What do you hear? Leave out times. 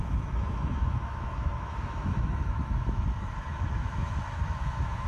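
Tractor engine running steadily as it pulls a seed drill, growing louder as it approaches, with wind buffeting the microphone.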